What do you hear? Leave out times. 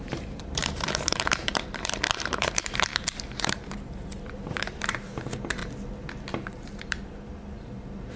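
Crinkling and rustling of fingers handling small glossy stickers and their paper sheet close to the microphone. It comes in three spells of crackly clicks.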